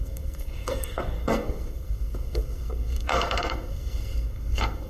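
Knocks and clunks as a small welded steel frame with pipe rollers and its plywood board are handled and turned over on a table. The loudest is a metal clank a little over three seconds in that rings briefly.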